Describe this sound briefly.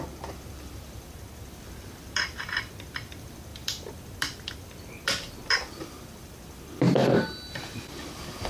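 Scattered metallic clicks, clinks and rattles of a screwdriver and metal parts as a battery pack is worked on by hand.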